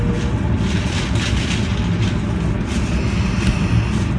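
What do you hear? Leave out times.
Senboku Rapid Railway 7020 series electric train standing at a station platform: a steady low hum from the stopped train and the station around it.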